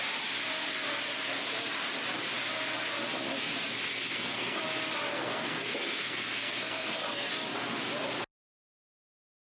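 Loud, steady machine-shop noise: an even hiss of running machinery and air with faint hums under it, cutting off suddenly about eight and a half seconds in.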